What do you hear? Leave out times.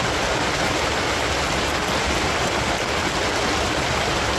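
Steady rain falling, with scattered sharper drop hits standing out, a few of them louder.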